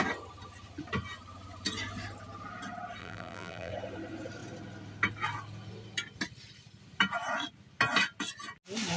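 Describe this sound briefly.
Vegetables stirred and scraped in a small metal pan over a wood fire, frying with a sizzle.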